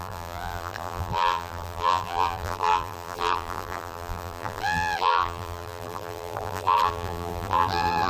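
Common raven calling: a quick run of short calls about a second in, a longer drawn-out call past the middle, and a few more calls near the end. A steady rushing noise comes up underneath near the end.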